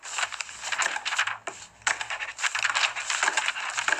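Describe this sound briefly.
Sheets of paper being handled and crumpled: a dense crackling rustle that keeps going with a few brief pauses.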